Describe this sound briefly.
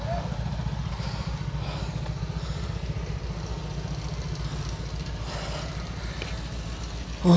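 A steady low rumble with a fast, even pulse runs throughout.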